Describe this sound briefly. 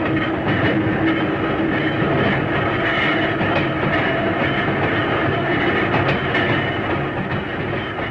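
Pacific Electric electric interurban railcar running along the track, its wheels clicking over rail joints above a steady rumble.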